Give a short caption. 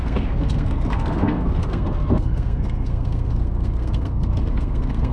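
A fishing boat's inboard engine running steadily, with many scattered clicks and knocks from fish and gear being handled on the deck.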